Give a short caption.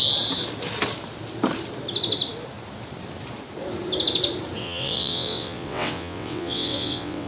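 Songbirds calling.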